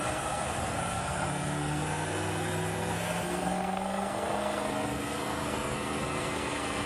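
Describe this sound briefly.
2005 Ford F-350's 6.0 Power Stroke V8 turbo-diesel running under load on a chassis dyno, its engine speed going up and down repeatedly.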